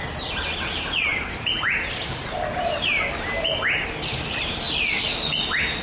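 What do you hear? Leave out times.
Forest ambience: many birds chirping and calling at once in a dense chorus.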